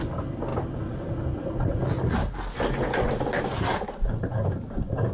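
Handling noise at a bench vise: a brief rustle at the start, then scattered light clicks and rubs as a brass piston and its shaft are set between the vise jaws.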